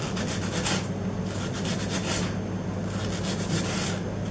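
Kitchen knife slicing down through a scored onion on a wooden cutting board, cutting it into small even dice. Three short runs of rapid, crisp cutting strokes.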